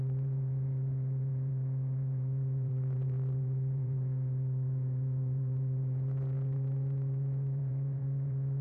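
RC model airplane in flight: the steady low hum of its motor and propeller, picked up by a camera mounted on the airframe, with faint brief hisses about every three seconds.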